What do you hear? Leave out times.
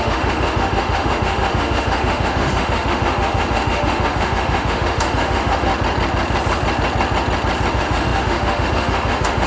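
1936 John Deere D's two-cylinder engine running steadily with an even, unbroken beat.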